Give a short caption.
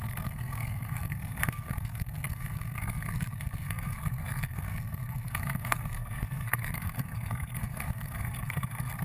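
Steady low rumble of a fast ride along a leaf-covered dirt trail, with wind buffeting the camera microphone.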